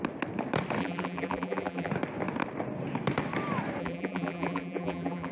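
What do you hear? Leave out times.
Aerial fireworks show: a rapid run of loud, overlapping bangs and booms from bursting shells.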